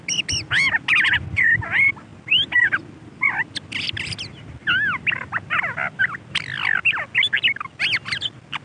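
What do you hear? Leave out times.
Crested lark singing.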